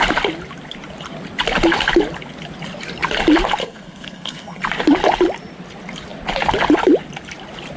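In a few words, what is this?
paddle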